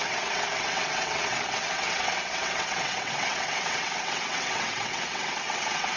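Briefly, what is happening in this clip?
Home-built tin-can Stirling engine running steadily at high speed, its flywheel spinning with a continuous mechanical whir.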